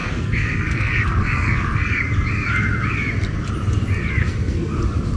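A bird calling: a run of about eight short arched calls, roughly two a second, stopping about four and a half seconds in, over a steady low rumble.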